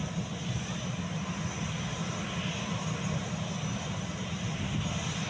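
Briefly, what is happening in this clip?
Airbus A320's CFM56 turbofan engines running at low thrust as the airliner rolls along the runway.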